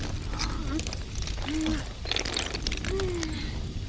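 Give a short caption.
Heavy metal chain clinking and rattling in scattered small clicks, with a few short grunts over a low steady rumble.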